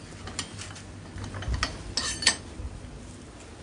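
Steel rods clinking against each other and against a bench vise as they are handled and clamped: several separate sharp metal clinks, the loudest two close together a little past halfway, over a steady low hum.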